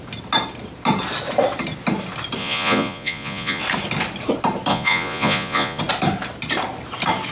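A metal fork clinking against a glass bowl while beating raw eggs, an uneven run of light clicks several times a second.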